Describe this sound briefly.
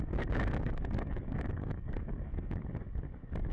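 Wind rushing and buffeting hard against the camera microphone on a moving motor scooter, over the scooter's engine and its tyres on a wet road, with scattered sharp knocks of gusts or drops hitting the mic.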